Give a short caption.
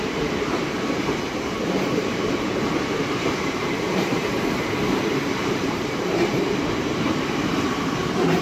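Red regional electric train rolling past along the platform.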